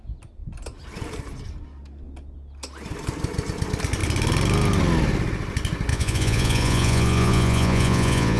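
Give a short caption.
A 159cc Honda single-cylinder engine on a Troy-Bilt self-propelled lawn mower, on its first start after assembly with fresh oil and gas.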